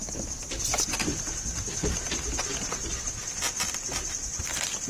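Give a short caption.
A steady high-pitched insect trill, typical of crickets, with scattered short taps and scuffles as kittens paw and pounce at a large beetle on the floor.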